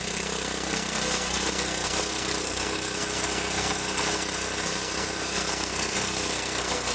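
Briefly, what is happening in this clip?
Honda 6.5 HP single-cylinder engine of a Cub Cadet RT 65H rear-tine tiller running hard under load as its reverse-turning tines churn through soil. The engine note shifts several times as the load on the tines changes.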